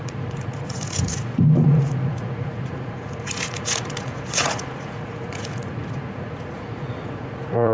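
Foil Magic: The Gathering booster pack wrapper being crinkled and torn open: faint scattered rustles, with sharper crinkles about three and a half and four and a half seconds in. A brief low hum about one and a half seconds in.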